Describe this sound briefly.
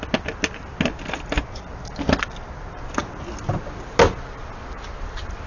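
Keys jangling on a key ring while a key is worked in an RV baggage door's lock.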